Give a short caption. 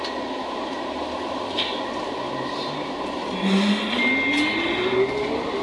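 Cabin sound of a ZiU-682G trolleybus on the move.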